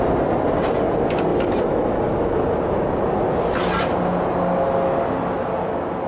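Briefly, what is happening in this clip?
Low rumbling sound-design drone of a film soundtrack, swelling up early and slowly fading.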